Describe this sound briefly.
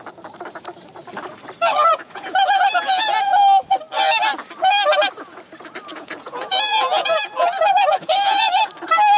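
A flock of whooper swans calling: repeated honking calls, several overlapping, in bursts with short lulls between.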